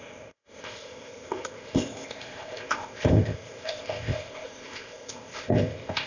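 A few scattered knocks and soft thuds as ground tapioca paste is transferred from a steel mixer jar into a glass bowl of batter.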